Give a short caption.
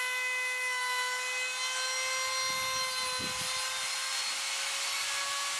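Handheld trim router with a flush-trim bit running at high speed: a steady high whine over the rasping of the bit cutting wood, its pitch sagging slightly at times under load.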